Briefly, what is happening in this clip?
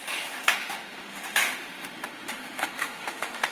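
Kick scooter rolling and rattling over a concrete sidewalk.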